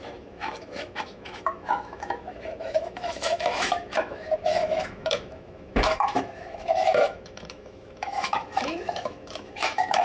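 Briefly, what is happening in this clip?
A metal spoon scraping and clinking against the inside of an opened can of sweetened condensed milk, working out the last of the thick milk. The scrapes come in quick runs, with a few louder knocks in between.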